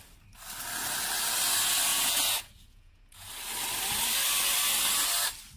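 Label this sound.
chainsaw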